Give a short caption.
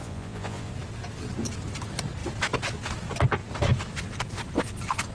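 Handling sounds of an electric dip-style crepe maker and thin crepe wrappers: scattered light clicks and knocks as the pan is set down and lifted and crepes are laid on the board.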